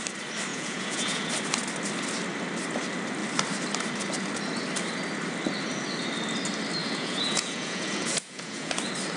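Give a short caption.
Outdoor field ambience: a steady hiss full of small crackles and clicks.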